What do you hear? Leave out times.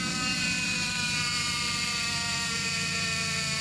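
Failing power steering pump on a 2005 Ford F-150's 5.4-litre V8 making a loud, steady whine with the engine idling, its pitch sinking slowly, over the engine's low rumble: the terrible power steering noise that was diagnosed as the pump.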